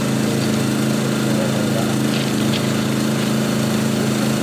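Diesel engine idling steadily, an even low hum with no change in speed.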